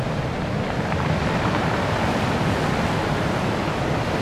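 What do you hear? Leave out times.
Rough, stormy sea.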